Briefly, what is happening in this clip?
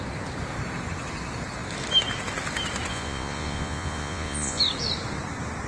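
Steady low outdoor background noise with a few short, high bird chirps.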